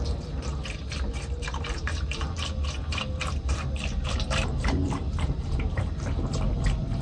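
A short click, then dark liquid pouring from a jug into a steel mug, splashing and fizzing steadily as it foams over a rusty metal part.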